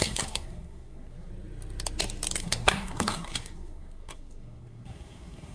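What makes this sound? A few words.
crushed toy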